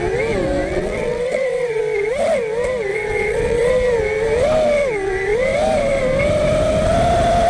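FPV quadcopter's brushless motors and propellers whining, the pitch swinging up and down with the throttle, then settling higher and steadier near the end, heard through the quad's onboard camera.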